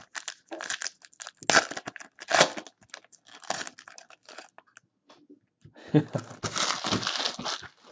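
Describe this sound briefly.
Foil trading-card pack wrappers from Panini Prizm basketball hobby packs being torn open and crinkled by hand, in an irregular run of crackles and rustles.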